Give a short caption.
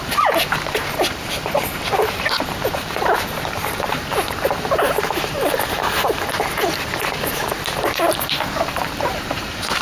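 Young Doberman puppies squeaking and whimpering in short bursts, mixed with rustling and small clicks as they jostle close to the microphone.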